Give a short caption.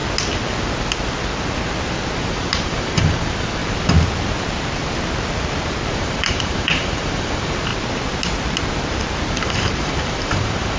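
Split firewood being laid into a metal fire ring: scattered sharp wooden clicks and knocks.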